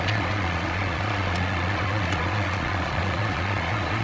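Steady low background hum with an even hiss, with one faint click about a third of a second in.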